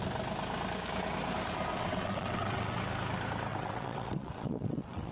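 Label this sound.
vehicle engine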